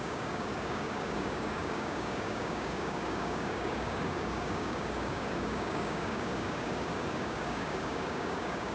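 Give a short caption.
Tunnel car wash heard from inside the car: water spray pouring over the body while spinning cloth wrap and top brushes scrub it, a steady loud rush of water and cloth.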